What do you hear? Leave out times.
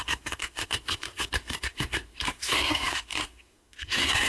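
A pointed plastic tool scraping and crushing pressed eyeshadow in its plastic palette pan: rapid scratchy strokes in quick runs, broken by short pauses.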